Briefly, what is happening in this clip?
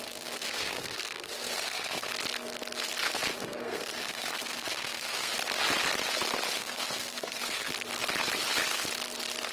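Vacuum cleaner running over a rug strewn with crunchy dirt: the grit crackles and pops densely as it is sucked up, over the steady hum of the motor.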